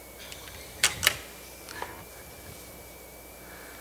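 Two sharp clicks a moment apart about a second in, then a fainter tick, over quiet room tone with a faint steady high whine. They come from handling an acoustic guitar and its pickup while getting its signal into the sound system.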